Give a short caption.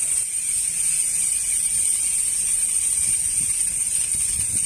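High-pressure water jet from a pressure-washer lance blasting the steel tank and the tyres and wheels of a tanker trailer: a steady hiss of spray over a low hum.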